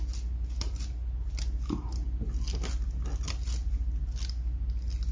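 Sharp little snaps and clicks of a twisted thread catching and pulling out facial hairs during threading, about a dozen at an irregular pace.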